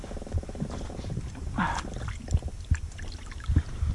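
Irregular low thumps of small waves slapping against an inflatable boat's hull. A steady hum of several tones runs through the first second, and there is a short higher sound about two seconds in.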